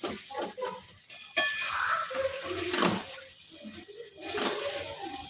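Spatula stirring and scraping minced mutton and thick masala round a metal kadai, in irregular strokes with a few metallic clinks against the pan, the sharpest near the end, over a light sizzle.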